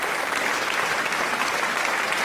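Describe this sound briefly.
Audience applause: a large crowd clapping densely and steadily, with no let-up or change in strength.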